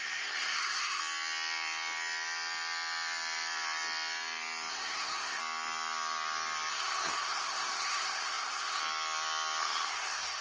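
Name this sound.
hair clippers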